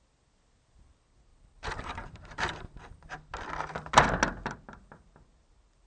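Scraping, knocking and clattering of a blue plastic object pushing against an upside-down toy quadcopter on a roof, picked up by the quadcopter's own camera microphone. It begins about one and a half seconds in with a run of scrapes and sharp knocks, the loudest knock about halfway through, and dies away near the end.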